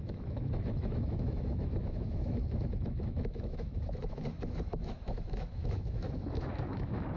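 Heavy wind buffeting on the microphone of a board-mounted action camera as a kiteboard rides fast over open water, with many quick clicks and slaps from spray and chop hitting the board and camera.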